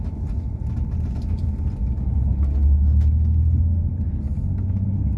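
Low road rumble of a moving vehicle heard from inside the cabin, swelling a little about halfway through, with a faint steady whine above it.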